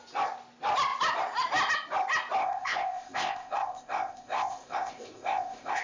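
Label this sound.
dog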